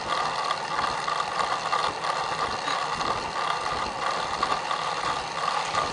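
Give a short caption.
A road bicycle rolling on asphalt: steady tyre and wind noise with light mechanical rattling and clicking, and a couple of sharper clicks.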